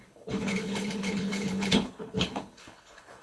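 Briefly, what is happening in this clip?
Industrial sewing machine stitching a faux-leather seat cover. It runs in short bursts.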